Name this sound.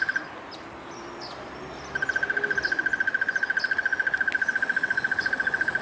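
crested barbet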